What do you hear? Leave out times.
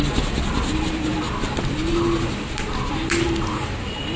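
Oil pastel rubbing and scratching on drawing paper as an area is coloured in, faint, with a few sharp clicks.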